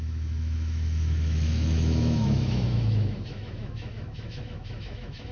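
Chevrolet 6.5 L turbo diesel V8 running, swelling louder over about three seconds with a high turbo whine, then dropping back to a steady idle about three seconds in.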